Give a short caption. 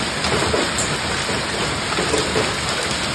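Hail and rain pouring down steadily, small hailstones pelting a lawn and concrete walk: a dense hiss dotted with many sharp ticks and patters.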